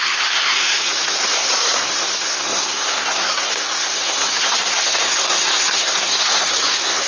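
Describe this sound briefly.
Torrential thunderstorm rain pouring down, a dense steady hiss that swells louder at times.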